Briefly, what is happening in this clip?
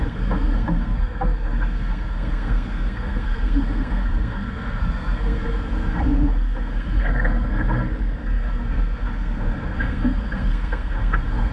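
Wind buffeting the microphone over water rushing past the hull of a VJ12 sailing dinghy running fast under spinnaker, with frequent splashes and slaps of chop against the bow.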